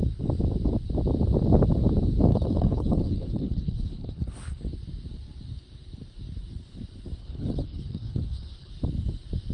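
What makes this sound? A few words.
wind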